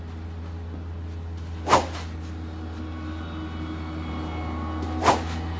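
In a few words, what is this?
golf club swing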